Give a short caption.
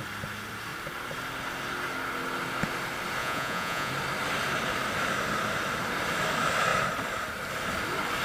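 Jet ski running at speed across open water: a steady engine note under the rush of water and wind, getting gradually louder.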